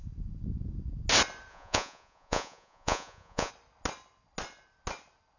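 Ruger SR22 .22 LR pistol fired ten times in quick succession, about two shots a second, each shot with a short metallic ring after it, as of bullets striking steel targets. A low rumble on the microphone comes before the first shot, about a second in.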